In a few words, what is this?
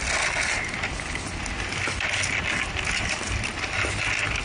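toy cart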